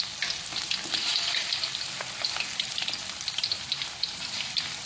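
Tofu, egg and sausage balls deep-frying in hot oil over medium heat: a steady sizzle full of quick sharp crackles and pops.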